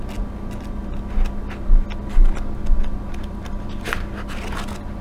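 Pages of a paperback book being turned and handled: scattered soft paper rustles and light ticks, one a little stronger about three and a half seconds in, over a steady low hum.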